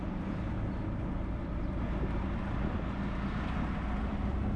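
Auto-rickshaw engine running steadily as the rickshaw drives along, heard from inside the open cab with a steady low hum and road noise.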